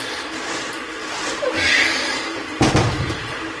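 Boiling water sloshing inside a sealed stainless steel homebrew keg as it is swirled round by hand to clean it, then a single thump just under three seconds in as the keg is set down on the stainless steel sink drainer.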